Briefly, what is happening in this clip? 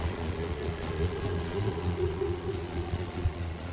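JR East 205 series electric train arriving and braking.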